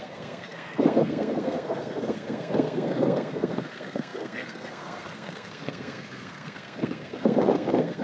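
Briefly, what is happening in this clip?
Republic P-47 Thunderbolt's Pratt & Whitney R-2800 radial engine running at low power as the fighter taxis, its level swelling and dipping, with wind buffeting the microphone.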